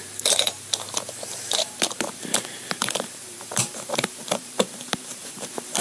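Small plastic clicks and taps as the parts of a Drain Fafnir Beyblade Burst top are pressed and twisted together by hand, with one sharper click about three and a half seconds in.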